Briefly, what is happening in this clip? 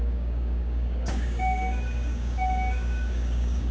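Interior noise of a Keikyu 1000-series electric train car: a steady low hum and rumble.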